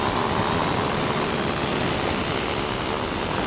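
Handheld air-powered stone-carving tool running against a stone: a loud, dense, steady noise with a thin high whine over it.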